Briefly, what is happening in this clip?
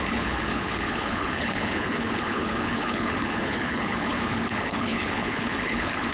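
Model trains running on the layout: a steady rumble of small wheels rolling on the rails, with scattered sharp clicks as they cross rail joints and points.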